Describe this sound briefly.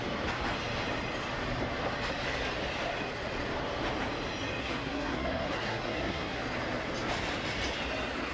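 Double-stack intermodal freight train's container well cars rolling past: a steady rumble of steel wheels on rail with repeated clicks as the wheels cross rail joints.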